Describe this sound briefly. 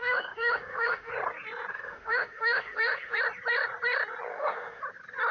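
Frogs croaking.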